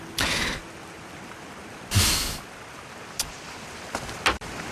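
Small stones being handled on a stone ledge: three short rushing noises, then a few sharp clicks of stone on stone about three and a half to four and a half seconds in.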